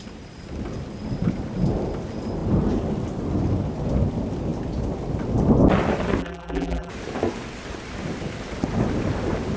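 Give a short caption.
Thunderstorm.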